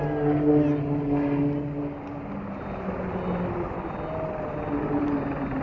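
Aerobatic display aircraft flying overhead: a loud engine drone with a steady roar. The pitch drops as the aircraft pass, about one and a half seconds in and again near the end.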